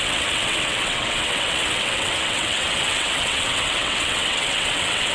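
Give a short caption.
A tamping machine and a Plasser & Theurer SSP 2005 ballast plough working side by side: diesel engines running under a dense, steady clatter and hiss of ballast being pushed and shifted, loud and unbroken.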